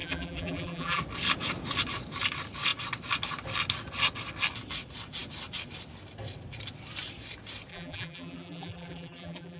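Emery paper rubbed quickly back and forth on a corroded battery terminal, a run of fast scratchy strokes to clean off the corrosion. The strokes thin out and mostly stop about six seconds in.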